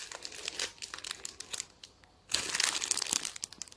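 Clear plastic packaging crinkling as a strip of small sealed bags of round diamond-painting drills is handled, a run of small crackles with a brief pause about halfway through.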